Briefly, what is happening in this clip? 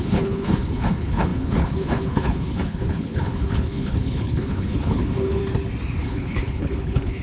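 Steam locomotive pulling away under power.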